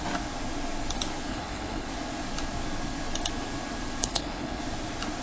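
Computer mouse clicking about four times, each a close pair of sharp clicks, over a steady hiss from the recording microphone.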